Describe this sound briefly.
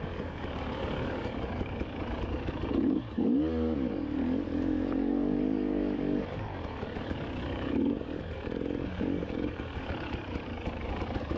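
Two-stroke enduro motorcycle being ridden hard, its engine revving up and down as the throttle opens and closes, with short drops in pitch where the rider backs off.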